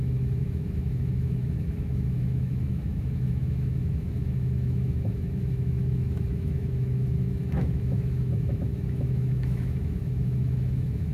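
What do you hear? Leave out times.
Airliner cabin noise while taxiing, heard from inside the cabin.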